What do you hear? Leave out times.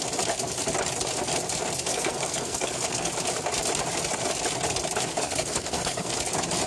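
Hail and rain pelting a car's roof and windows, heard from inside the car: a loud, dense, unbroken clatter of small impacts.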